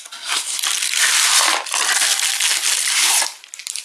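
Plastic protective bag crinkling as it is pulled from a cardboard box and handled: a dense, crackly rustle lasting about three seconds that dies away near the end.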